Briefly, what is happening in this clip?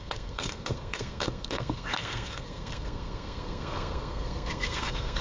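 A large knife chopping into a wooden spoon blank stood upright on a wooden stump.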